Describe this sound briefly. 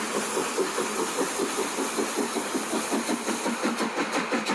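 Small steam engine running with a fast, even chuffing over a steady steam hiss.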